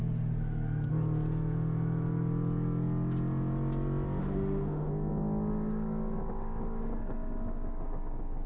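2022 Subaru BRZ's 2.4-litre flat-four running through MXP aftermarket headers and exhaust, heard from inside the cabin. It holds a fairly steady note for the first half, then revs up steadily under acceleration for the last few seconds.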